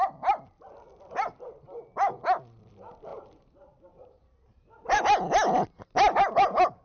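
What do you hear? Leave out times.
Small dogs barking.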